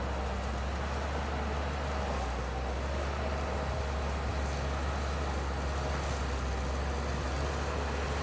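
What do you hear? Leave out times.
Shantui crawler bulldozer's diesel engine running steadily under load as it pushes sand, with a deep steady drone.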